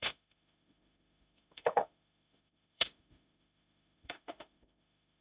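Casino chips clicking as they are set down and stacked on a craps table: a handful of separate sharp clicks, a couple of them in quick pairs.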